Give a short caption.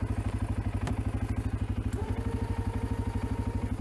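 CFMoto CForce ATV engine working while plowing wet snow. It revs up and drops back in cycles.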